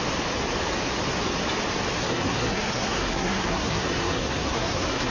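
Waterfall pouring down a rock face: a steady, even rush of falling water.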